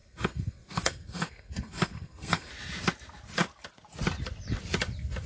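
Irregular sharp taps and knocks of a knife on a cutting board at a table, several a second. A low rumble joins about three and a half seconds in.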